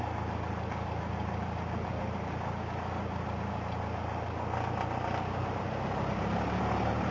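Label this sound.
aircraft engine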